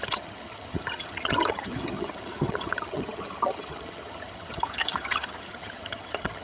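Underwater bubbling and water movement around a swimming snorkeller, heard through a submerged camera, with scattered sharp clicks and knocks and a few short gurgles.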